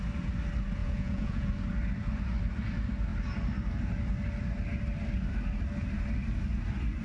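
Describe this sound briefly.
Gas burner of a regenerative aluminium melting furnace firing into the furnace chamber: a loud, steady, low rumble of the flame.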